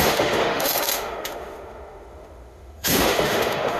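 Two shotgun shots about three seconds apart, firing 2¾-inch low-brass #7.5 birdshot loads, each ringing off across the range for about a second. A few light clicks follow the first shot.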